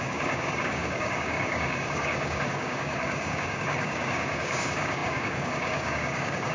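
An engine running steadily, with a brief hiss about four and a half seconds in.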